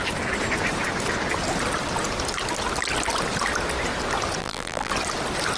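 A flock of sandgrouse calling in many short notes, with wings flapping and water splashing as the birds land and bathe in shallow water. A few calls about two to three seconds in stand out louder.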